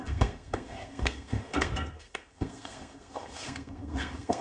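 Clear plastic shower door bottom seal being pushed and slid onto the bottom edge of a glass door: irregular clicks and rubbing of plastic on glass, with a few light knocks.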